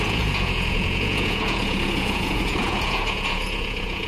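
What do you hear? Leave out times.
Engines of a truck-mounted borewell drilling rig and the jeep towing it out of sand, running steadily under load.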